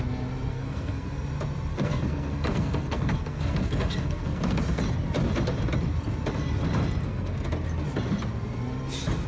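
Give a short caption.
Front-loading garbage truck with a cart-tipping can on its forks: the diesel engine runs and rises and falls in pitch while it works the curb. Frequent sharp clanks and bangs of metal and carts come through.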